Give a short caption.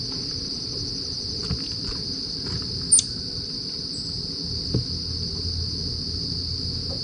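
Steady outdoor insect chorus, a continuous high-pitched trill that does not let up.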